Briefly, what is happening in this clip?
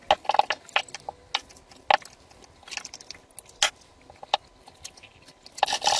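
Gloved hands scrubbing and wiping the metal housing of a Bosch warm-up regulator with a scouring pad and paper towel: faint bursts of rubbing and scraping, with a few sharp clicks between them.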